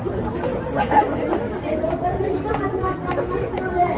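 Indistinct chatter of many people talking at once, no single voice standing out.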